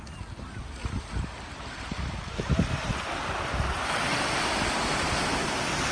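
Small waves lapping and washing up onto a sandy beach, the wash swelling about halfway through and holding. Wind buffets the microphone underneath.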